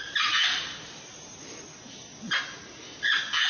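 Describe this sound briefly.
Green parrot calling in loud, harsh squawks: a single squawk.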